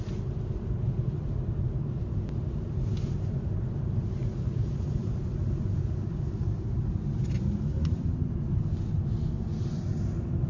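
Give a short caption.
Steady low rumble of a car's road and engine noise heard from inside the cabin while driving on a snow-covered highway, with a few brief faint hissing swishes.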